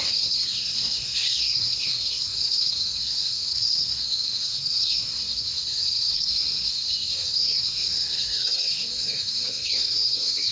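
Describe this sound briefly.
A chorus of crickets trilling, a steady, high pulsing trill, with many short, quick downward chirps scattered over it.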